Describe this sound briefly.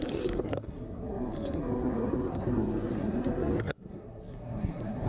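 Steady rumble of road traffic on the bridge deck overhead, echoing under the span.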